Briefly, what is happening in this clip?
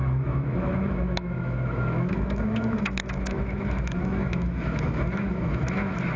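Rallycross race car's engine heard on board at racing speed, its pitch climbing and dropping again and again as it accelerates, shifts gear and lifts for corners.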